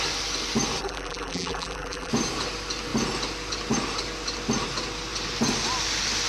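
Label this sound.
pile driver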